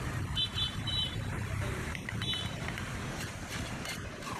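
Steel brick trowel tapping and scraping on bricks and mortar: a few sharp taps and short metallic rings, over a steady low rumble.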